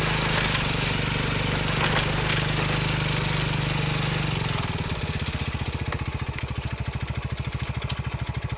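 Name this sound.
motorcycle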